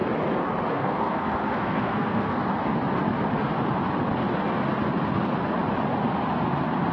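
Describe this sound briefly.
RS-25 liquid-hydrogen/liquid-oxygen rocket engine firing steadily in a hot-fire test: a constant, unbroken rush of noise that neither rises nor falls.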